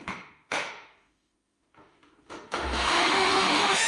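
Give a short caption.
Clicks and knocks as the blender jug is handled and set on its base.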